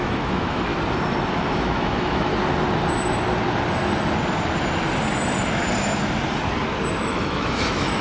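Steady hum of city road traffic: cars and buses passing.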